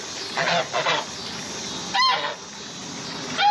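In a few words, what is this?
goose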